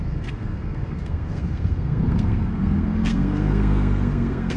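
A motor vehicle's engine running close by, its pitch rising from about two seconds in and then holding steady. Over it, four sharp splashes of rain boots stomping in a shallow puddle.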